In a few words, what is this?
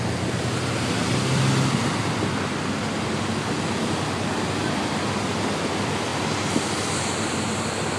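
floodwater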